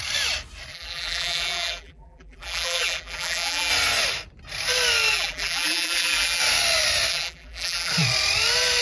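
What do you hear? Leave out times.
Small electric motor and gearbox of a homemade remote-control model tractor whining as it drags a cultivator through sand. The whine rises and falls in pitch as the throttle and load change, and it stops briefly several times. The owner says the battery has died just here.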